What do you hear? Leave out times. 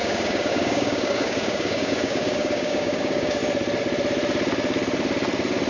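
Motorcycle engine running on the road.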